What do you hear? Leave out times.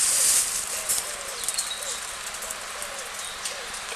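A guinea pig chewing lettuce, heard as soft scattered clicks of crunching over a steady hiss.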